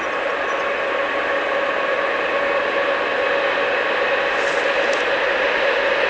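Approaching electric freight train hauled by two SNCF BB 7200 electric locomotives in multiple: a steady rumble with a held tone on top, growing gradually louder as the train draws nearer.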